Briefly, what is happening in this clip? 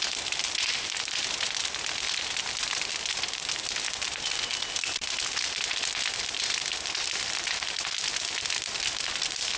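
Large bonfire of a brush pile of tree branches burning hard: a dense, continuous crackling and popping of the burning wood.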